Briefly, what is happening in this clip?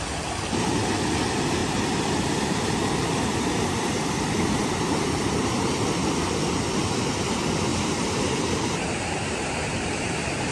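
Rushing mountain stream and river rapids: a steady roar of fast water.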